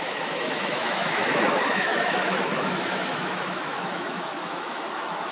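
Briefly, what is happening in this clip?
A road vehicle passing by.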